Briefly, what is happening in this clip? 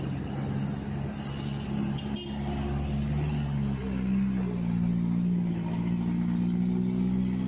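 Heavy bus diesel engine running at a hairpin bend, amid other passing traffic.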